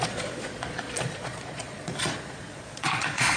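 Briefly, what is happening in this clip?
Plastic snap clips of a laptop's bottom cover clicking as the cover is pried loose along its edge: scattered faint ticks.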